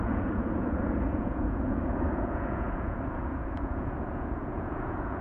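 Jet noise from a Boeing 777-300ER's twin GE90-115B turbofans as it climbs away after takeoff: a steady, low rumbling hiss that slowly fades as the jet recedes.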